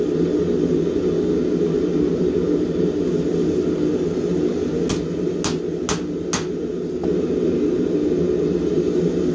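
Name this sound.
hammer on anvil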